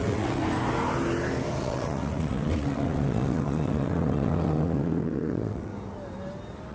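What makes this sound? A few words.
car engine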